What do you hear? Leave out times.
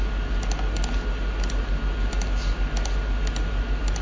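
Irregular clicks of a computer keyboard and mouse, a few at a time in small clusters, over a steady low hum.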